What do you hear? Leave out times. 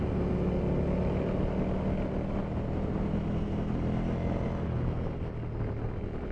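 Ducati Scrambler's air-cooled L-twin engine under way, its pitch rising and falling with throttle and gear changes.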